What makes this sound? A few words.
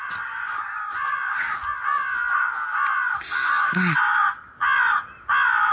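crow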